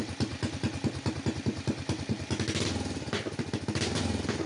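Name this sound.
engine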